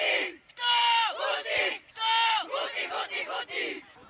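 A team of young boys shouting their team cheer in unison from a huddle: three or four shouted phrases, each held and then dropping in pitch at its end.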